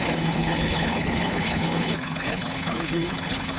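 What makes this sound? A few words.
diesel engine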